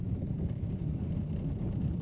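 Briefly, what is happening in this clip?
Road noise inside a moving car: a steady low rumble of engine and tyres, with scattered small clicks and ticks from the road surface.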